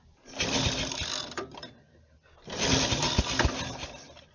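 Two bursts of mechanical clattering, each about a second and a half long, the second with a few heavy knocks.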